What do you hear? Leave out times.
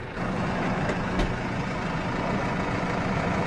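Farm tractor's diesel engine idling steadily.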